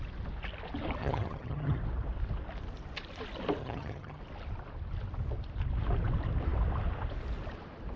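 Wind rumbling on the microphone, with intermittent splashes of a stand-up paddle dipping into and pulling through calm, shallow water.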